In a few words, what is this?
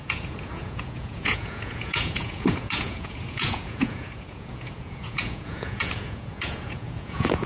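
clicks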